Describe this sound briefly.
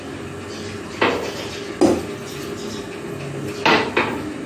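Kitchenware clinking against a metal pressure cooker: three short, sharp knocks.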